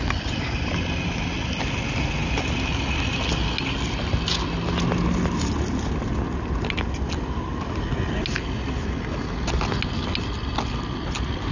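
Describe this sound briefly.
A toy RC car's small electric motor whining as it drives over a rubber playground surface, its pitch wavering as it goes.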